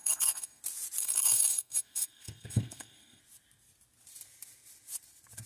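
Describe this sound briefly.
Flat-blade screwdriver prying sprung steel retaining clips off a VW Golf Mk7 1.4 TSI throttle body: scattered metallic clicks and clinks.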